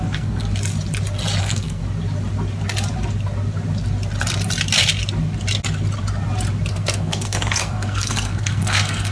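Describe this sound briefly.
Aluminium foil wrapper crinkling and rustling as hands peel it open, in irregular bursts, over a steady low hum.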